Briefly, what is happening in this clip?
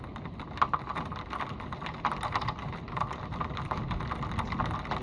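Heavy thunderstorm rain falling on the paved driveway and street, with many close drops tapping.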